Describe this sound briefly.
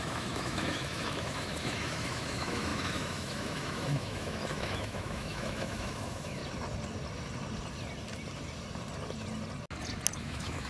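Cows pulling a plough through a field.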